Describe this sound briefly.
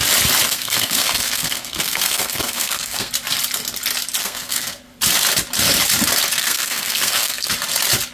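Thin aluminium foil crinkling and crackling as it is folded and pressed by hand around a fish, with a few short pauses.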